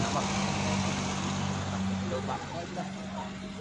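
A motor vehicle's engine running by the road: a steady low hum that fades out about two and a half seconds in, over outdoor hiss.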